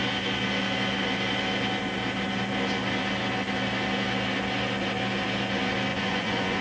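A steady hum with a stack of even overtones under a constant hiss, unchanging throughout.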